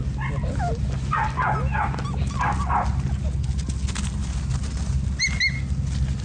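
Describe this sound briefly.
Six-week-old puppies squealing and yipping in short clusters as they play-fight.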